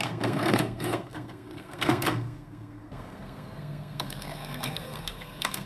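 VHS cassette pushed into a front-loading VCR, then the tape-loading mechanism working: a clatter of clicks, a motor whirring as the tape is drawn in and threaded, and more sharp clicks toward the end before the sound cuts off suddenly.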